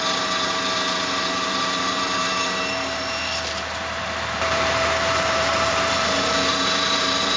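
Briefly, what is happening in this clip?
Kalamazoo K20SW 20-inch wet abrasive cut-off saw running, its abrasive wheel grinding through a solid copper block under coolant spray: a steady whine over a grinding hiss.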